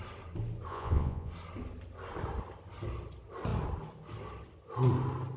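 A man panting hard close to the microphone, with a loud heavy breath about every second and a half, out of breath from climbing many flights of stairs.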